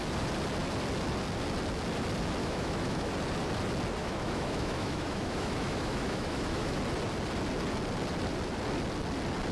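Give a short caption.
Helicopter in flight heard from on board: engine, rotor and rushing air blended into one loud, steady hiss with no distinct beat or tone.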